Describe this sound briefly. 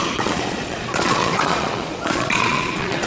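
Pickleball paddles hitting a hard plastic ball during a rally: a series of sharp pops at irregular intervals, echoing in a large indoor hall, over a murmur of voices.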